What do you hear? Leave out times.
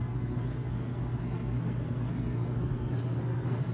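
Steady low machine hum with a faint even hiss, as of equipment running continuously.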